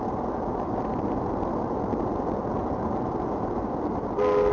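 Steady driving noise from a moving car, picked up by its dash camera. Near the end a steady two-note tone sounds for about a second.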